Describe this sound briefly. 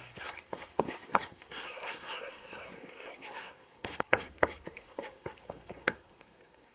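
Curry sauce sizzling and bubbling in a pot in a steady hiss.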